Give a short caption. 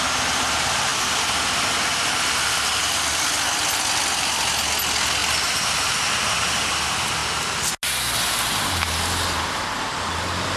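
Street traffic with city buses and cars driving past, the bus engines running, in several short takes joined by brief dropouts.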